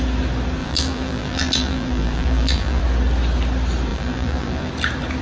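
Close-up mouth sounds of someone chewing sushi: about six short sharp clicks and smacks, scattered irregularly, over a steady low room hum.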